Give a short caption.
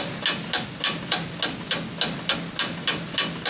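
Junghans monkey figure clock ticking.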